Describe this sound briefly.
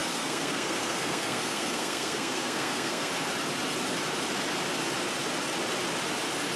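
A long freight train of open coal wagons rolling past, with a steady loud rumble and clatter of wheels on rail.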